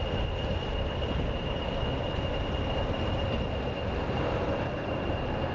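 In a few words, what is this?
diesel locomotive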